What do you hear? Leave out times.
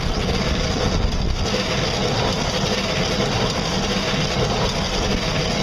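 Pedal- and solar-powered boat under way, its drive running with a steady mechanical drone along with water noise.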